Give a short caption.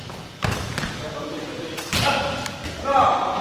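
A foot-volleyball ball being kicked and headed, and bouncing on a hardwood gym floor.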